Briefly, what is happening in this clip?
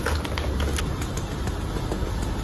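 Light, irregular ticks and taps of milk powder being shaken from its packet through a stainless steel mesh sieve, the sieve tapped and jostled to sift the powder onto a plate.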